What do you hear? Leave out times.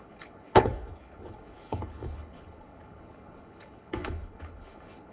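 Tableware knocking on a table as a bowl and chopsticks are handled: four sharp knocks.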